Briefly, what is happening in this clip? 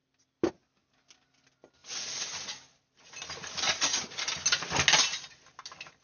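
Handling noise of a small transformer and a metal alligator clip.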